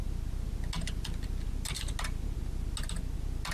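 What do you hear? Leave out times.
Computer keyboard typing: scattered keystrokes in short irregular clusters, over a steady low hum.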